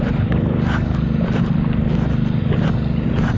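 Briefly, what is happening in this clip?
An engine running steadily with an even, low hum, with faint light ticks over it.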